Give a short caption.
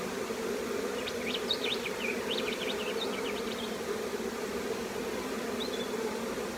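Steady hum of many honeybees buzzing around an opened hive and its lifted brood frames.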